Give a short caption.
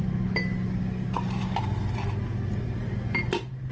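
A wooden spoon tapping and stirring in a glass mug while liquid and chili flakes are poured in, with a few sharp clinks on the glass.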